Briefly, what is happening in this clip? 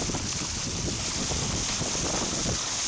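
Wind buffeting the microphone in irregular gusts over a steady hiss and wash of water along a sailboat's bow as it sails.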